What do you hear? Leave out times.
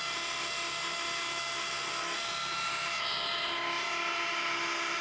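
Corded electric drill boring into the wooden panel of a nest box, its motor running at a steady high whine.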